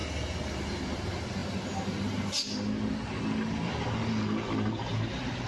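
Hino truck's diesel engine running hard under load at low speed through a hairpin bend, a steady low drone with a brief break near the middle and growing a little louder toward the end.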